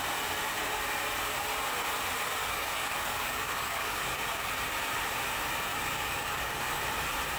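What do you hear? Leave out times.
Steady, unbroken rushing noise with no clear pitch, holding the same level throughout.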